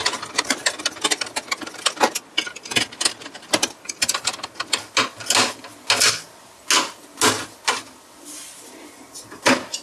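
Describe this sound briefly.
Screwdriver undoing the CPU cooler's screws in a desktop PC case: irregular small metallic clicks and ticks of the driver tip and loosening screws, now and then in quick runs.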